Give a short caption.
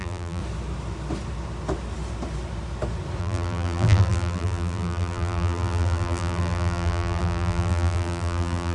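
Inside a double-decker bus as it drives: a steady low engine and road rumble that swells and eases.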